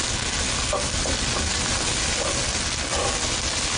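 Onion, bell pepper and garlic sizzling as they sauté in a hot skillet, stirred with a wooden spoon, with a few brief scrapes of the spoon against the pan.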